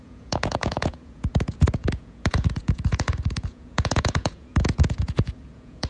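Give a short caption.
Rapid ASMR tapping sounds in quick bursts of several crisp clicks each, about a dozen bursts with short pauses between.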